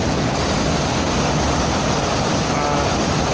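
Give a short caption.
Mountain stream rushing and splashing over boulders in small rapids, a steady, even rush of water.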